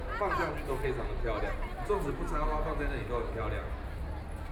Taipei City Hakka Cultural Park - soundwalk
Yimin Festival, Fair, Binaural recordings, Sony PCM D50 + Soundman OKM II